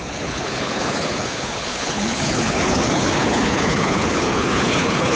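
Sea waves washing onto the beach, the rush of surf swelling about one and a half seconds in and easing off near the end.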